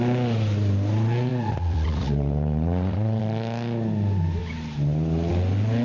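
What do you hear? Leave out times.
A Peugeot 206 rally car's engine revving hard and dropping back over and over as it drifts around a barrel.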